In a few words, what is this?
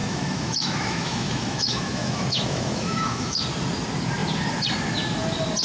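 bird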